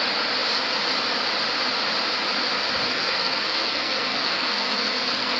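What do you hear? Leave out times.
Steady, even hiss of room background noise.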